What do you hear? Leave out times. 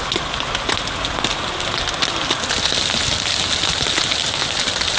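Rain and wet snow pattering on a tarp roof overhead: scattered, irregular drops tapping over a faint steady hiss.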